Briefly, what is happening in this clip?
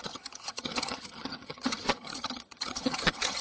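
Rapid, irregular clicking and knocking: handling rattle of a Nerf blaster with a camera mounted on it as it is carried and moved about.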